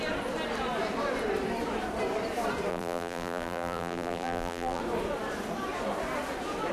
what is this
Traditional Farmers market in middle fall season in small town in meat section